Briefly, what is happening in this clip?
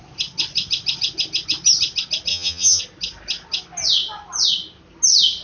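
Fledgling songbirds giving rapid, repeated high begging chirps.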